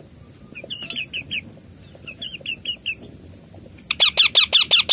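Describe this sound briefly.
Indian ringneck parakeet chick calling.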